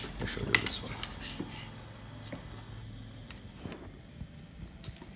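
Handling noise: a few sharp knocks and rustles as a pressure washer's hard plastic parts, among them the spray lance, are lifted out of a cardboard box, the loudest knock about half a second in. A low steady hum runs under the first half.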